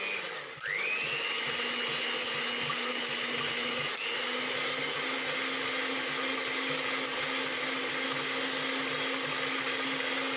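Electric hand mixer running with a steady high whine as its beaters whip eggs while sugar is added little by little, the first stage of a génoise sponge batter. The motor dips and spins back up about a second in.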